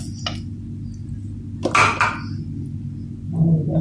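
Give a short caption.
Soaked urad and chana dal being spooned and tipped into a plastic blender jar.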